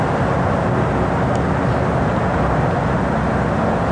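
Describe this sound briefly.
Steady low outdoor background rumble of the kind distant traffic makes, with no distinct events.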